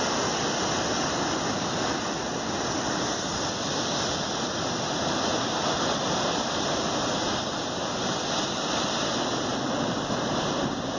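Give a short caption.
Heavy surf from 30-foot seas breaking and churning against rocks: a steady, loud rush of breaking waves and whitewater.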